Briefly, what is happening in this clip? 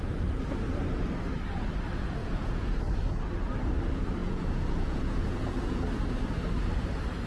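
Steady city traffic noise: a continuous low rumble of vehicles on the avenue, with no single event standing out.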